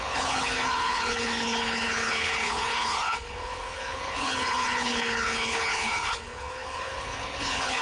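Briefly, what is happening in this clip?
A DeWalt compound miter saw runs and cuts through a spruce board.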